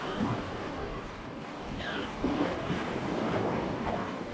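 Sea waves washing, with wind on the microphone: a steady rushing, broken by two short high falling chirps about two seconds in.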